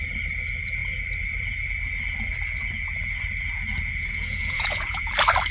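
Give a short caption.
Steady high-pitched trilling of night insects in flooded fields.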